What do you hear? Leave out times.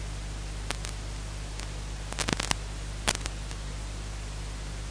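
Steady hiss with a low electrical hum, broken by a few short sharp clicks.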